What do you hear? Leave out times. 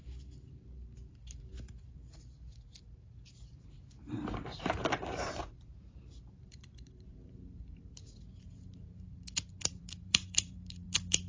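Small metal clicks from a vintage Continental flat ad petrol cigarette lighter being handled and reassembled.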